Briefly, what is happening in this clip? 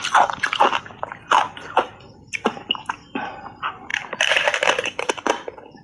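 Thin block ice coated thickly in matcha powder being bitten and chewed: a run of short, sharp crunches at uneven spacing.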